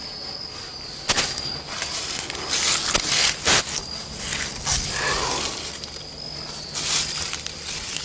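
Wooden coop base frame of 2x6 lumber knocking and thudding several times as it is tipped over and set down on its legs, the loudest knock a little before halfway through. A steady high insect trill runs behind it.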